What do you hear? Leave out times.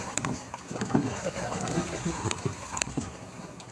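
Choppy sea water lapping and splashing against plastic sit-on-top kayak hulls.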